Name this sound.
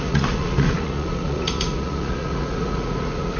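computer mouse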